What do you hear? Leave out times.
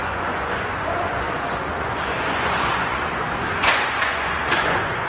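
Ice hockey play: skates scraping on the ice under steady rink noise.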